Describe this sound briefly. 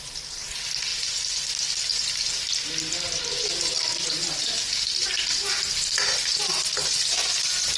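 Sliced onions sizzling in hot oil in an aluminium karahi.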